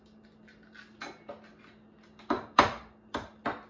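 Eggs being tapped and cracked against the rim of a glass bowl: about six short, sharp knocks, the loudest a little before three seconds in, over a faint steady hum.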